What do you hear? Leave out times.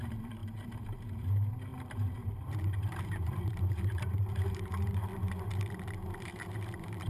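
Continuous low rumble of wind on a bike-mounted camera and bicycle tyres rolling through water on a wet road, with cars driving past.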